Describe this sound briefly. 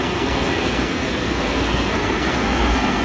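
A freight train rolling past at close range behind an SNCF BB 26000 electric locomotive, its wagons making a steady rolling rumble.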